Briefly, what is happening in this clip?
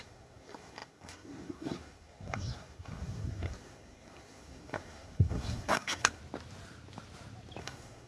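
Footsteps on a stone-paved path, with a few short bird chirps heard faintly in between.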